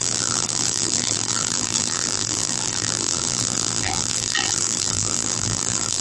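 Egg-coated bread frying on a flat griddle over low heat: a faint, steady sizzle, with a few light clicks a little after halfway and near the end.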